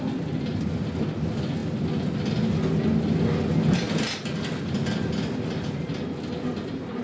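Container gantry crane machinery running: a steady mechanical hum at several pitches with a rattling, clattering noise over it, swelling about two and a half to three and a half seconds in.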